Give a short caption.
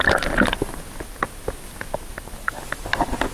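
Muffled knocks and sloshing from a camera in a waterproof housing being handled and plunged underwater.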